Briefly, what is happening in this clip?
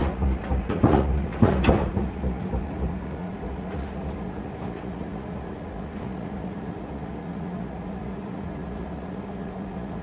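Motor-driven honey extractor spinning honeycomb frames, a steady hum.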